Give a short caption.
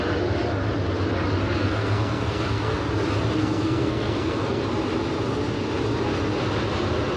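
A field of dirt late model race cars running flat out around the track, their V8 engines blending into one loud, steady drone.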